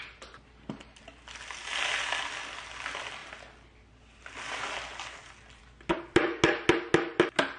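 The plastic dust cup of a Shark upright vacuum being emptied into a trash bin: two spells of rustling as the hair and dust slide out, then a quick run of sharp knocks as the cup is shaken and tapped to clear it.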